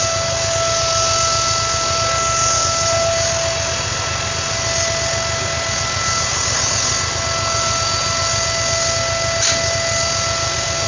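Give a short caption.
Steady mechanical whine with an even hiss beneath it, most likely from the air compressor that feeds the hose and paint spray gun.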